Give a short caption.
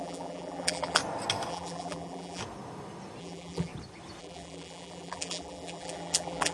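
Scattered clicks and taps of a nitrous bottle's remote valve opener being slipped onto the bottle valve and its thumb screw worked by hand.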